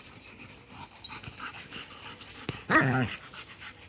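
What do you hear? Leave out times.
Dogs panting hard as they play with a football, with scattered clicks and scuffs as they mouth and push the ball.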